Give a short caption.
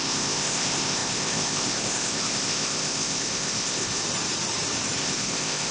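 Steady running noise of a glass-parts production line and its conveyor: a continuous strong hiss over lower machine noise.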